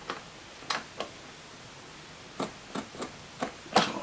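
Light, irregularly spaced clicks and taps, about eight in four seconds, as a pencil and rule are handled against a model station's canopy roof while measuring and marking.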